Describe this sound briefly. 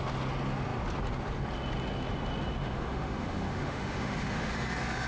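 Car engine and city traffic recorded from a moving car: a steady low engine hum that shifts in pitch as the car speeds up and slows, with other vehicles passing.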